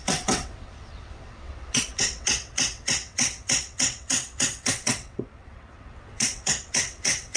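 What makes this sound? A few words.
hammer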